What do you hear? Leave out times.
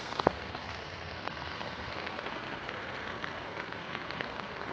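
Steady rain falling.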